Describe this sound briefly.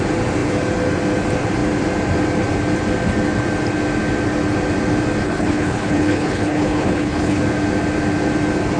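Von Roll Mk III monorail car running at steady speed, heard from inside the car: a steady whine of several fixed tones over a constant rumble of running gear.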